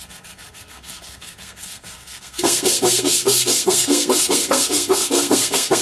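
Hand-sanding a flat steel amplifier cover panel: fast, even back-and-forth rubbing strokes, faint at first and much louder from about two and a half seconds in, with a low ringing note under each stroke.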